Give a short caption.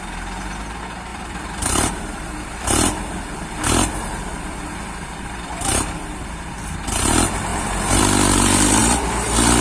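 Mahindra Arjun 555 DI tractor's diesel engine, together with a JCB 3DX backhoe, revving hard under load as the tractor and its loaded trolley are pushed out of deep mud.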